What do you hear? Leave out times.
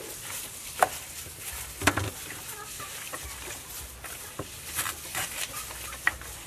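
Intermittent sharp knocks and clatter from bowls and utensils during hand food preparation.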